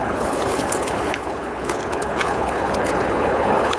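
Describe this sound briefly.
CP and ICE diesel freight locomotives approaching at the head of a tank-car train, their engines running steadily and growing louder as they near.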